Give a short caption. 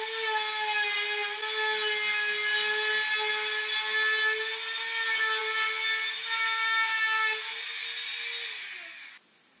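Compact trim router running with a steady high whine as it cuts along the edge of a wooden tabletop, its pitch wavering slightly under load.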